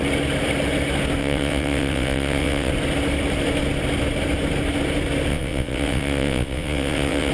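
Ultralight trike's engine idling steadily while the trike taxis, a constant low hum under a noisy rush.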